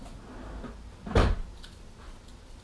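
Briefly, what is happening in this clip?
Small sharpening items being handled and set down on a wooden bench.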